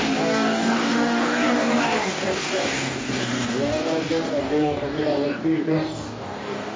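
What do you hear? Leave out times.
Bilcross race car engines revving hard, their pitch climbing and dropping with throttle and gear changes.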